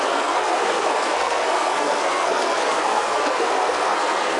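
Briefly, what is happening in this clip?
Shallow river rushing steadily over a stony riffle, a continuous even wash of moving water.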